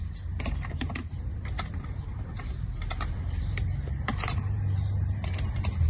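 Irregular light clicks and taps of snail shells handled with metal tongs, knocking against the tongs, the wire grill and the bamboo basket as they are moved. Under them a steady low rumble, which cuts off suddenly near the end.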